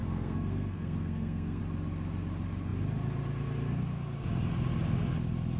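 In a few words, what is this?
diesel engine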